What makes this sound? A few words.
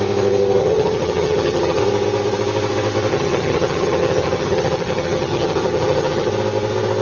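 racing car engine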